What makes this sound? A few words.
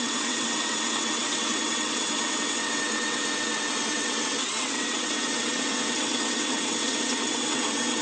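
electric chainsaw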